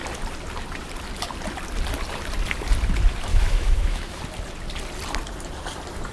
Ufergeräusche Lago die Poschiavo
Uferwellen, Lago di Poschiavo, Puschlav, Südbünden
19 July 2011, ~17:00